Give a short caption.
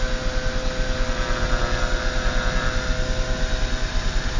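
Blade 300X electric RC helicopter in flight, its motor and rotor giving a steady whine that holds one pitch.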